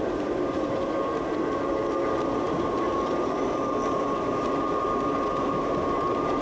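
Garden-scale model electric locomotive running past with a train of passenger coaches: a steady whine from its motor and gearing over the noise of the wheels on the rails, growing a little louder in the second half.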